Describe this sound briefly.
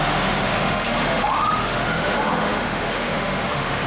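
Fire engines' diesel engines running as they roll slowly past.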